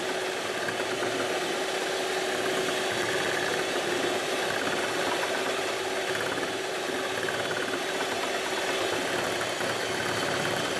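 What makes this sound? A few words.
hand mixer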